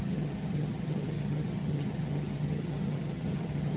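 Steady low rumble and hum inside an MTR C-train passenger car with its doors shut, the hum pulsing about twice a second.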